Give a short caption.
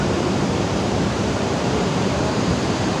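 Ocean surf breaking on a sandy beach: a steady, unbroken rush of waves.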